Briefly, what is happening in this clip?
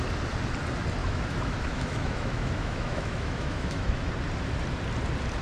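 Steady rushing of water released through a dam's spillway gates, churning below the dam.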